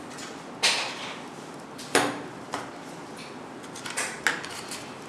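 Spoon knocking and scraping against a plastic mixing bowl while cake batter is scooped into paper cupcake liners: several sharp knocks, the loudest two in the first half.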